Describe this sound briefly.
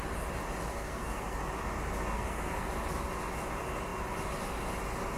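Transperth B-series electric multiple unit (Bombardier/Downer) running at speed on the Mandurah Line, heard from on board: a steady low rumble of the train in motion, with faint steady higher tones running through it.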